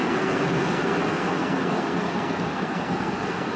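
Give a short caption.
JR Kyushu 813 series electric commuter train running away down the line. Its motor tones and the noise of its wheels on the rails fade steadily as it goes.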